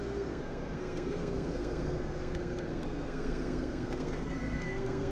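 JCB Fastrac tractor's diesel engine running steadily as it drives, heard from a camera fixed outside on the cab door glass, with a steady hum that wavers slightly in pitch over road and wind noise.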